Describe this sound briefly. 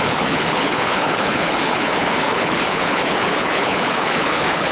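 Heavy rain pouring steadily onto the station platform, its canopy roof and the tracks: a loud, even hiss that does not let up.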